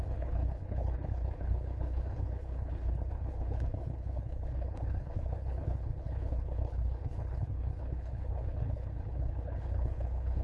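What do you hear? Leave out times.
Piper Archer's four-cylinder Lycoming engine and propeller running steadily, heard from inside the cockpit as the plane lines up and rolls down the runway for takeoff.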